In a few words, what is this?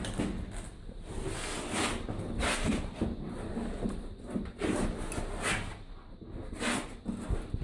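footsteps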